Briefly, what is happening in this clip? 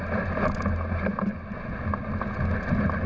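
Dogsled running along a snowy trail: a steady rushing of the runners over snow with a low rumble and a constant rattle of small knocks from the sled.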